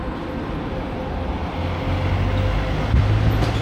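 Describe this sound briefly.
A motor vehicle passing close by in street traffic.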